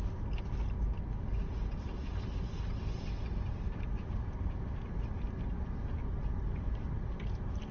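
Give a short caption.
Steady low rumble of a car engine idling, heard inside the car's cabin, with faint scattered crackles over it.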